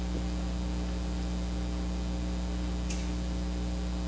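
Steady low electrical hum over faint hiss, with one faint click about three seconds in.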